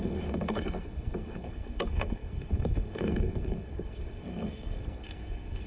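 Knocks, clicks and rattles of fishing gear being handled in a plastic kayak, over a low rumble of wind on the microphone, with one sharp click about one and a half seconds in.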